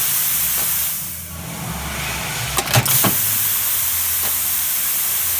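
Compressed air hissing steadily from a National Rivet pneumatic riveting machine, easing off briefly about one and a half seconds in, with a few sharp clacks about three seconds in. The machine's riveting ram is not coming down as it should.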